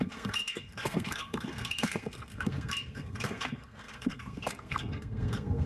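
Manual lever kindling splitter working through a wooden block: an irregular run of sharp knocks as the steel blade strikes and splits the wood, with clinks and the clatter of split sticks.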